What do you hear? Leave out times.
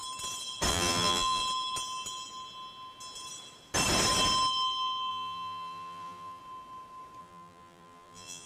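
Altar bells rung at the elevation of the newly consecrated host, marking the consecration.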